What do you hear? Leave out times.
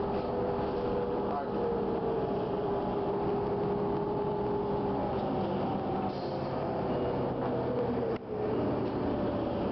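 Ride inside a 2009 New Flyer DE41LF diesel-electric hybrid bus.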